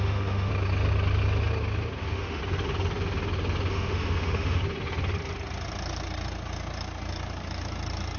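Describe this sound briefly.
Diesel tractor engines running with a deep, steady rumble that shifts in tone and level a few times.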